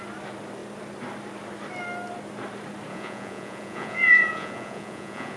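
A cat meowing three times, about two seconds apart, the third call the loudest, each short and dropping slightly in pitch. Underneath is a steady low hum and faint knocks from handling the paint roller.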